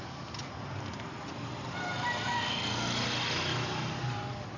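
Motorcycle engine of a sidecar tricycle running on the move, heard from inside the passenger cab. A low steady hum is joined by a rush of road noise that swells in the middle and eases near the end.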